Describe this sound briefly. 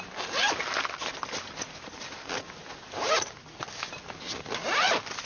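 Zipper on a canvas stove carry bag being pulled open in several long strokes, with fabric handling between them.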